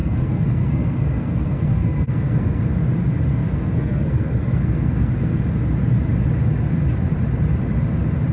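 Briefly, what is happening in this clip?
Steady low rumble inside the cabin of a Boeing 747-400 airliner, heard from a window seat behind the wing: the jet engines and the airflow past the fuselage during the descent toward landing.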